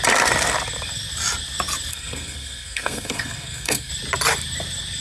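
Sliced lemongrass being put onto a steel tray: a sharp click and a brief rustling patter, then a few light clicks and taps.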